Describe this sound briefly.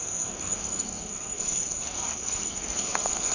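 Steady high-pitched shrill of tropical forest insects, droning without a break.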